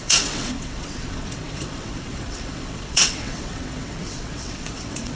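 Dog nail clippers snipping through a dog's toenails: two sharp clicks about three seconds apart, with near silence between them.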